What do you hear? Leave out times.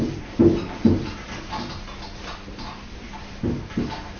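Whiteboard eraser rubbing marker writing off a whiteboard in repeated wiping strokes.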